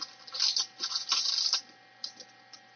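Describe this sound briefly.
Crinkly rustling of a dryer sheet being handled and rubbed between the fingers.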